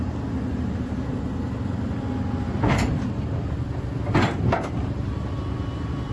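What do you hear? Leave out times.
Doosan 225LCV tracked excavator running on its diesel engine as it crawls off a lowboy trailer, a steady low drone.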